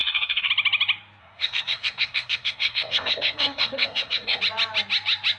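A caged cucak ijo (green leafbird) sings a fast chattering run of rapidly repeated notes. A short burst is followed by a brief break, then a long unbroken run starting just under one and a half seconds in.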